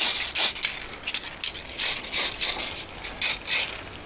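Handheld static grass applicator being shaken over the scenery, grass fibres rattling and hissing through its mesh sieve in a quick rhythm of about two to three shakes a second.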